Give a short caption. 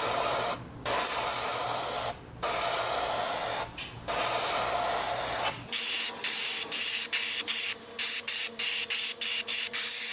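Airbrush spraying paint onto a wooden lure: hissing compressed air in bursts, broken by short gaps as the trigger is let off.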